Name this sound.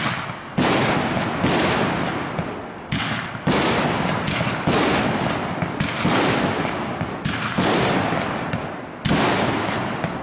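fireworks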